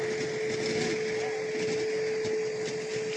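WDS6 diesel shunting locomotive running: a steady whine over an even mechanical noise.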